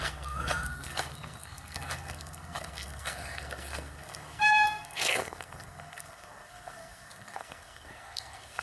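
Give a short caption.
Close-up chewing and mouth sounds of a person eating rice, dal, fried fish and raw onion by hand, with small clicks throughout.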